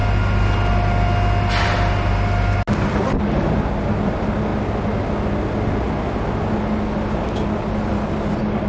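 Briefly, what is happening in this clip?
Steady machinery hum from shipboard equipment.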